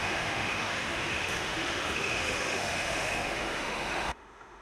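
Heavy goods vehicle tractor unit's diesel engine idling steadily, heard from under the coupled trailer; the sound cuts off suddenly a little over four seconds in.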